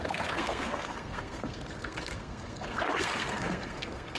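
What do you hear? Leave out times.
Double-bladed paddle strokes in a packraft.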